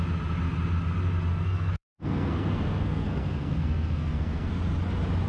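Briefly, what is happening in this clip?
Caterpillar 777E haul truck's diesel engine running.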